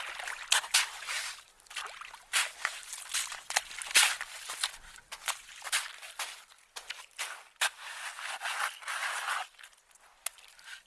Keeler, CA, USA - Shoveling in Owens Lake bacterial pond
Metabolic Studio Sonic Division Archives:
Shoveling in bacterial pond on Owens Lake. Recorded with Zoom H4N recorder